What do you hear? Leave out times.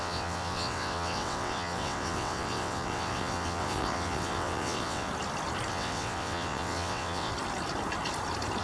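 Water pouring and trickling steadily into a koi pond, a constant splashing flow.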